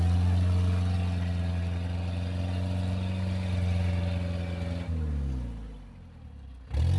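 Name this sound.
tracked vehicle engine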